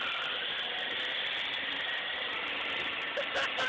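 Ford Ranger pickup doing a burnout on wet pavement: the rear tyres spin in place against the brakes with the engine held at high revs. The result is a loud, steady hiss and whine of wheelspin.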